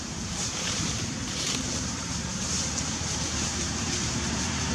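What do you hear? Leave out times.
Steady outdoor background din.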